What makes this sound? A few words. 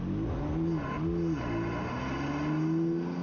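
car engine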